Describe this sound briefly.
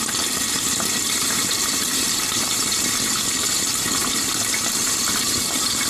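Small sweet peppers frying in hot olive oil in a pan: a steady sizzle with many small crackles and pops.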